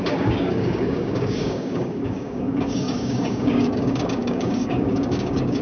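Miniature ride-on railroad train running, heard from aboard: a steady rumble of wheels on track with scattered clicks.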